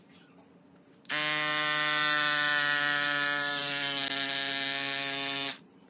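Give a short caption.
RockBros A8 cordless mini electric air pump running, a loud steady buzzing hum with a hiss, as it inflates a scooter tyre.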